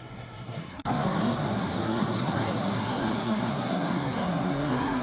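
V8 Hotstox stock car engine running hard at speed, a loud steady drone that starts abruptly about a second in, after quieter background noise.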